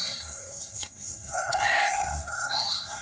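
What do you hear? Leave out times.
A rooster crowing, faint.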